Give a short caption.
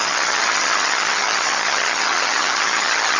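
Mountain waterfall and stream cascading over rocks: a steady rush of water.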